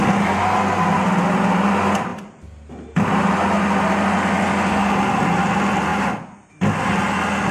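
Food processor motor running under load while it chops a raw chicken and shrimp mixture. It runs in pulses of about three seconds, stopping briefly and starting again twice.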